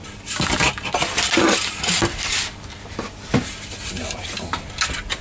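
Light handling sounds: a scattering of small clicks, taps and short rustles as a carbon-fibre model glider fuselage is held and shifted against its wing.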